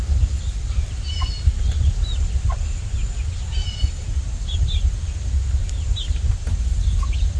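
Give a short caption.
Young Cornish cross chickens cheeping, short high calls coming a few at a time through the whole stretch, with a few sharp taps, over a steady low rumble.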